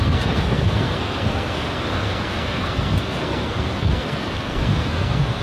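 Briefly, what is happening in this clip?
Wind buffeting the microphone over a steady outdoor hiss, with irregular low gusts.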